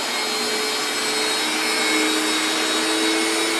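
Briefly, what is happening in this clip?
Upright carpet washer running as it is pushed back and forth over a rug: a steady motor hum and whine under a rushing suction hiss, the hum wavering briefly a few times.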